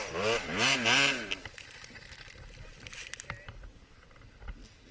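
Dirt bike engine revving up and down in quick repeated blips for about a second and a half, then only faint scuffs and ticks.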